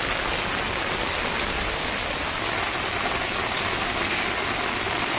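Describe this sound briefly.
Heavy rain pouring down steadily, a dense, even hiss of countless drops.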